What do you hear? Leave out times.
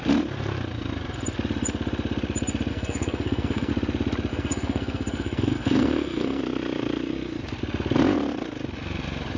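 Husqvarna FX350 dirt bike's single-cylinder four-stroke engine running at a changing throttle, rising and falling, with repeated knocks and clatter of rocks under the tyres and through the suspension.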